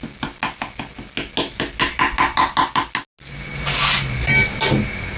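Metal fork tines pricking a raw shortcrust pastry base in a glass tart dish: a quick, even run of faint clicks, about six a second, as the tines strike through the dough. After a short break, two louder knocks near the end.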